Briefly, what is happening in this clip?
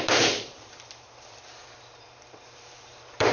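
A hammer driving nails through the edge of a fleshed beaver hide into a wooden board, tacking the pelt down in a ring.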